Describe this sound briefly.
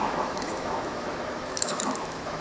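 A person chewing a mouthful of Italian sausage lasagna close to the microphone: wet chewing and smacking clicks.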